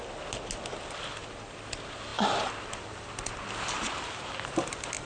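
Light clicks and handling noise as a string of party lights is hooked onto the tent's ceiling, with one brief louder sound about two seconds in.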